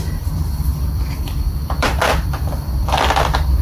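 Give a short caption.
Small clear plastic drill containers clicking and tapping against each other and the plastic storage case as they are pressed into place by hand: irregular light clicks.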